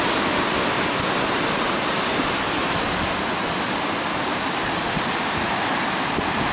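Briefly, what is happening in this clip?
Ocean surf breaking on a rocky shore below: a steady rushing wash.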